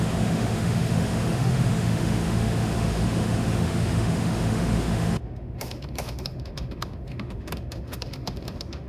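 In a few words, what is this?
computer keyboard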